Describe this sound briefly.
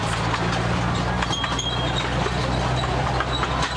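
Amusement-park track tram running along its rails: a steady low hum from the drive with running noise and scattered short clicks and knocks from the wheels and car.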